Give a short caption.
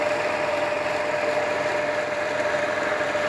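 Fiat 640 tractor's diesel engine running steadily as it drives a tubewell pump, over the rush of water gushing from the outlet pipe into a pool.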